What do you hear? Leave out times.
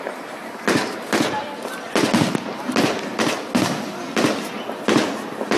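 Fireworks display.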